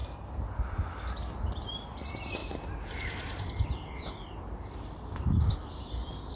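Small songbirds chirping and singing, with short trills and falling whistle-like calls, over a steady low rumble. A single low thump about two-thirds of the way through is the loudest sound.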